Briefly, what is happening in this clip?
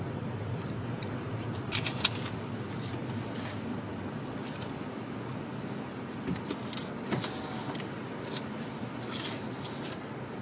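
Steady low rumble of a car heard from inside its cabin as it rolls forward slowly, with a few sharp clicks and rattles.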